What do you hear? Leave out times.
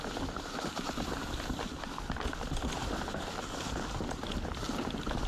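Orbea Occam mountain bike ridden along a rough singletrack: tyres rolling over dirt and stones, with many quick clicks and rattles from the bike and a steady low rumble of wind on the helmet camera's microphone.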